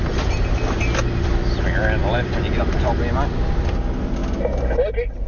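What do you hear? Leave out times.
Nissan Patrol 4WD driving along a rough dirt track: the engine runs steadily under a low hum while loose gear in the vehicle rattles and clicks over the bumps.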